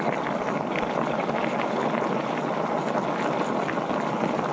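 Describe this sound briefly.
Stir-fried vegetables and moose meat in sauce sizzling and bubbling in a wok under a glass lid: a steady hiss with small scattered pops and crackles.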